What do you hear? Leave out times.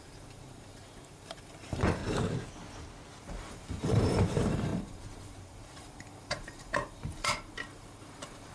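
Parts of an old Suffolk Punch lawnmower engine being handled by hand: scattered sharp clicks, clinks and knocks of the metal casing and small components being moved and set down.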